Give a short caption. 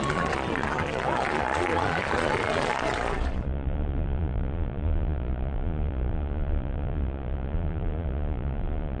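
Many voices chattering at a ballpark.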